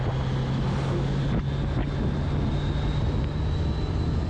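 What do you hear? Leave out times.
Kawasaki Z900's inline-four engine running steadily at road speed, heard from the bike with wind rushing over the microphone.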